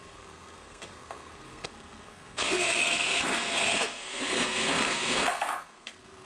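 Electric drive motors and gearboxes of a small four-wheeled robot rover whining as it drives across a concrete floor. They run in two stretches of about a second and a half each, starting about two and a half seconds in, and stop suddenly about six seconds in.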